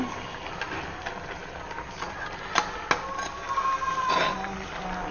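A metal spatula scrapes and knocks against a metal pot while stirring crabs and cabbage in broth. A few sharp clicks come about two and a half seconds in.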